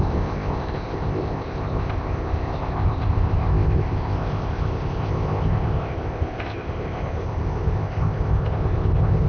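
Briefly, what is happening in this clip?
Truck crane's engine idling steadily.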